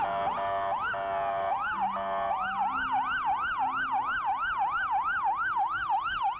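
Police car sirens sounding together, loud: several overlapping rising-and-falling wails at first, then a fast yelp sweeping up and down about three times a second from a little before the halfway point.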